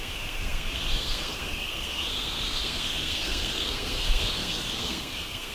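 Wind buffeting the microphone in a low, gusting rumble, with a louder gust about four seconds in. Behind it runs a steady, high-pitched shrill chorus of insects that swells and fades in slow waves.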